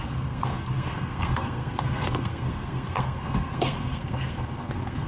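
A few light taps and clicks from a baby's toy being handled, scattered irregularly over a low steady hum.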